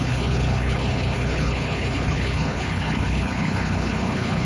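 Portable generator engine running at a steady speed, giving an even, unbroken hum.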